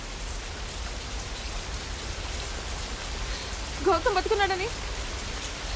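Heavy rain falling on a stone walkway, a steady hiss of drops. A person's voice is heard briefly about three and a half seconds in.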